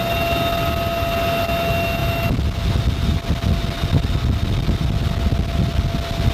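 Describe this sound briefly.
Helicopter cabin noise with the door open: a steady high whine over rotor and wind rumble.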